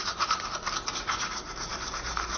Sound effects > Human sounds and actions
Brushing teeth
A person brushing the teeth.
brush, teeth, tooth